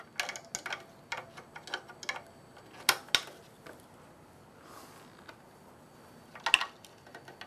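Small irregular plastic clicks and taps of batteries being fitted into the battery compartment of a gooseneck LED work lamp, with a pair of sharper clicks about three seconds in and a few more later on.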